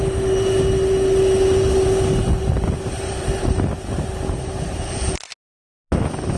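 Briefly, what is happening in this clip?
Boeing 747 jet engines running at low power as the airliner taxis along the runway: a steady hum with a high whine.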